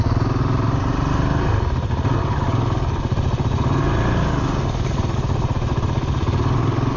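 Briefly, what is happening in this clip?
Honda CRF450RL dirt bike's single-cylinder four-stroke engine running steadily at low speed as the bike rolls over the gravel of a creek bank.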